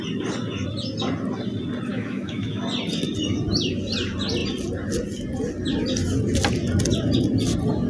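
Birds chirping in quick, repeated short calls, over a low steady background hum, with a few sharp clicks in the second half.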